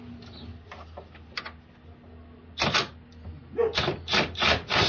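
Mechanic's hand tools clicking and clattering on the car: a few faint clicks, one sharp burst about two and a half seconds in, then four more bursts in quick succession near the end.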